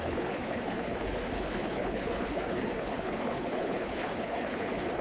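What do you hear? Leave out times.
Corsair One i500 compact gaming PC's cooling fans running, a steady whoosh of airflow with a faint hum in it. The noise is the same with the fan cables swapped as with the stock connections.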